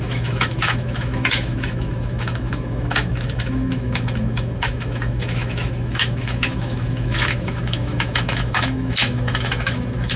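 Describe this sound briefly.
Irregular sharp clicks and crinkles of plastic doll packaging being handled and opened by hand.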